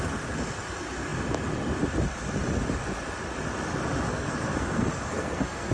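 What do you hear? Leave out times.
Busy city street traffic.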